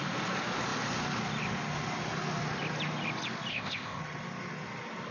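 An engine running steadily over an even background hiss, with a few short high chirps a little after the middle.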